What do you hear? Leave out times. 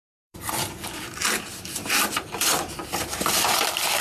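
A torn-out sketchbook page being crumpled in the hand.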